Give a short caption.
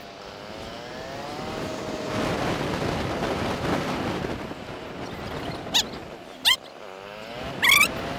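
Motorcycle engine running on the move, its pitch rising and falling several times with the throttle, over wind rushing past the microphone.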